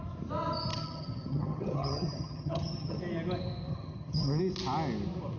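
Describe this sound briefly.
A basketball bouncing on a hardwood gym floor during play, repeated thuds, among the voices of players, all echoing in a large gym hall.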